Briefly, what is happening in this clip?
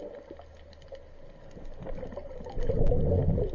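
Underwater sound picked up through a camera housing: a muffled, wavering hum under a steady crackle of small clicks.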